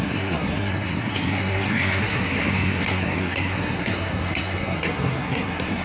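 Footsteps on a hard walkway, sharp clicks about two a second that start about two and a half seconds in, over a steady low hum.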